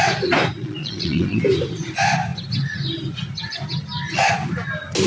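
Birds calling outdoors, with a dove cooing about every two seconds and fainter chirps in between, over a steady low hum.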